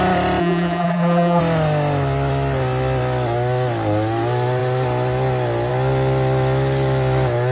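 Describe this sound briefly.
Gas chainsaw cutting down through a pool table's bed.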